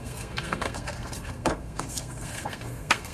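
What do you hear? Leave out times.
Pages of a hardcover picture book being opened and leafed through: faint paper rustles and a few soft ticks.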